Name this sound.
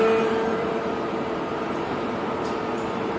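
forging press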